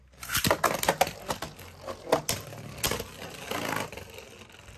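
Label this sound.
spinning top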